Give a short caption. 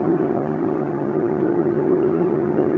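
Tama Toshi Monorail 1000 series train running at a steady speed: a steady motor whine over the rumble of its rubber tyres on the track beam, heard from inside the car.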